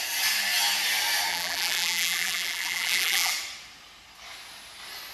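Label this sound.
angle grinder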